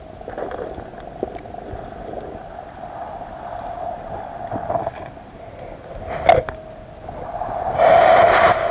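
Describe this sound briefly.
Muffled underwater sound on the seabed.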